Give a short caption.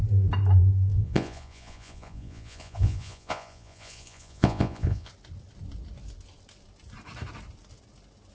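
Kitchen clatter of cookware and utensils: scattered clinks and knocks of pan, plate and cutlery on a stovetop and counter.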